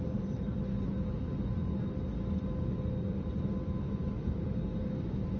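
Steady airliner cabin noise: a constant low rumble with a faint steady hum on top.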